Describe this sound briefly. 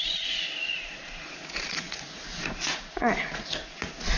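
Paper backing peeled off the adhesive battery pad and the pad pressed into place: a run of small clicks and crackles.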